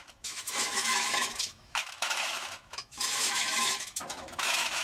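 Wood chips dropped by the handful into a disposable aluminum pan, rattling and clattering on the foil in several bursts of about a second each.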